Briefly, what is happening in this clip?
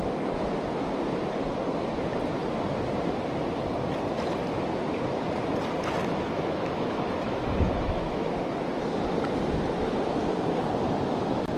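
Steady rush of a fast river running over riffles and small rapids.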